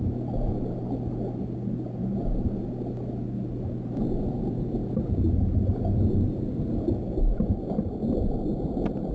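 Underwater sound picked up at the camera: a low rumbling wash of water noise with a steady low hum and scattered faint ticks, fading out just before the end.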